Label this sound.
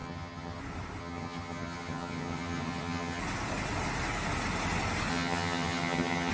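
diesel locomotive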